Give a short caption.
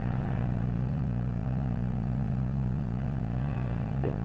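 Pressure-washer spray hissing against a semi truck's wheels and fuel tank over a steady engine hum.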